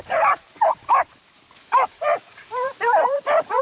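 A pack of beagles baying on a rabbit's scent: a quick run of short barks from several dogs, with a brief pause about one and a half seconds in.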